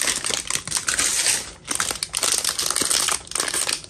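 Foil blind-box bag and a small clear plastic accessory bag crinkling as they are handled and pulled open, in irregular crackles with a short lull about two seconds in.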